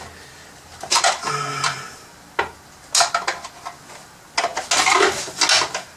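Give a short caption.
Hard plastic parts of a Bruder CAT D11 toy bulldozer clicking and knocking as they are handled and worked apart. The clicks are scattered.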